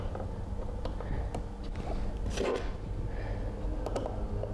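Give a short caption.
Small clicks, taps and scrapes of a plastic Digitrax LNWI module being handled and worked onto screws in a wooden panel.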